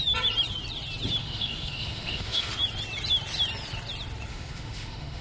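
A caged towa-towa (chestnut-bellied seed finch) singing a long, quick string of short chirping and warbling notes that stops about three-quarters of the way through.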